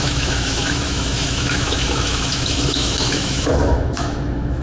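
Tap water running from a faucet onto hands being washed in a sink. About three and a half seconds in, the water stops with a knock, leaving a few faint clicks.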